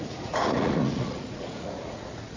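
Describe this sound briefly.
Ten-pin bowling alley noise: repeated crashes and rumbles of balls and pins from the lanes.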